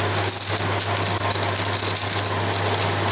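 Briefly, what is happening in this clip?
Gear cube puzzle being turned by hand: irregular small plastic clicks and clatter from its geared pieces, over a steady low hum.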